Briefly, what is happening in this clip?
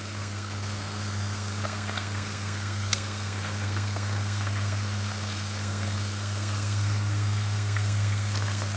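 Potato slices deep-frying in hot oil, a steady sizzle with occasional taps and scrapes of a metal skimmer stirring them in the pan.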